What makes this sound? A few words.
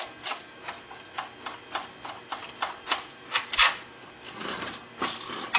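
ratchet wrench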